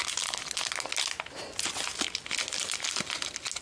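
Thin plastic (LDPE) blind bag crinkling as fingers open it and work a small toy figure out: a dense run of irregular crackles.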